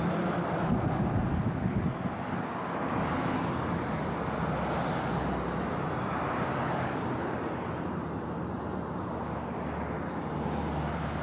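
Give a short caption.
Highway traffic driving past, among it a heavy truck and trailer hauling refrigerated shipping containers.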